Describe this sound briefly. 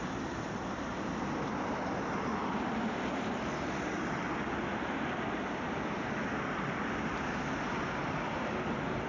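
City road traffic noise: a steady wash of passing cars' engines and tyres.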